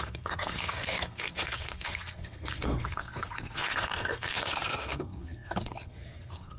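Metal parts of a unit ventilator's blower assembly being handled: irregular scraping, clicks and knocks, busy for about six seconds, then sparse and quieter.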